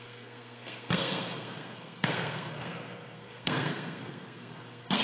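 Volleyball struck four times during a rally, each contact a sharp hit that rings out in the echoing gymnasium.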